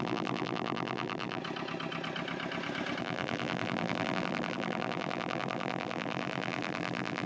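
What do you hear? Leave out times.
Lister Auto-Truck's single-cylinder engine running under load as the little platform truck carries a garden playhouse.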